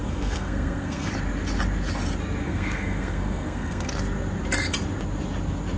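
Crinkling and small clicks of a thin foil wrapper being peeled off and handled, over a steady low hum. About four and a half seconds in there is a sharp double click, the loudest sound.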